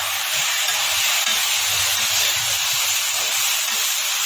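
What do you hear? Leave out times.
Steady frying sizzle as idli pieces and sautéed onion and capsicum are stirred and tossed in a hot kadai with a steel spoon. Now and then the spoon scrapes or knocks against the pan.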